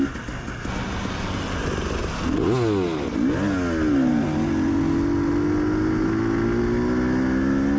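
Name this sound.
dirt bike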